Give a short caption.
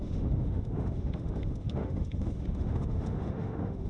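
Wind buffeting the camera microphone, with the mountain bike's rattles and clatter and its tyres running over a leaf-strewn dirt trail at speed.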